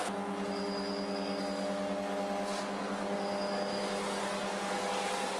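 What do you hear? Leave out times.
Vermeer trailer-mounted vacuum excavator running steadily: a constant engine hum under the rush of air through the suction hose as it sucks water and debris out of a catch basin.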